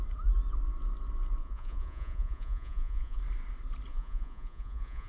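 Stand-up paddle blade dipping and pulling through calm seawater, with a steady low wind rumble on the microphone.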